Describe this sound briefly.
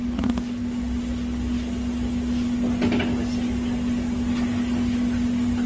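A steady, single-pitched electrical hum with a few light clicks and taps scattered through it.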